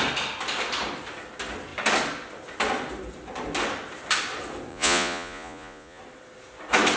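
Black plastic air hose being pulled and dragged across the top of a CNC mill's enclosure: a series of about six scraping, rustling swishes with knocks, roughly a second apart.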